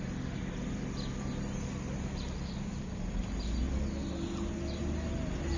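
Small birds chirping: short falling chirps repeated every half second or so, over a steady low rumble.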